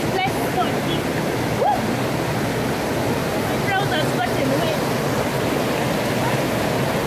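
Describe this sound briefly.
Shallow rocky stream rushing steadily over stones, a continuous wash of water.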